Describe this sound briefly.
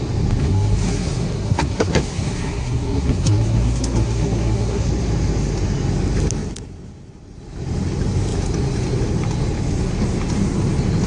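Steady engine and road rumble heard from inside a vehicle's cab as it drives along a snow-covered road.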